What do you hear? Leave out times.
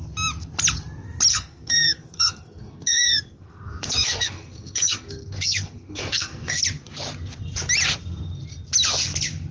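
A toddler's squeaky shoes squeaking with each step.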